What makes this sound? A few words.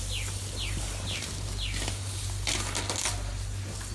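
elephant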